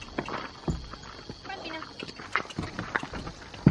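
A horse's hooves stepping on gravel and the trailer ramp, a run of scattered knocks, with one louder thump near the end.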